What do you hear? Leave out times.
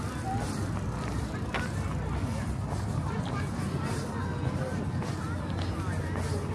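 Outdoor ambience on a walk: a steady low rumble under the walker's own footsteps on the path, with faint scattered short chirps.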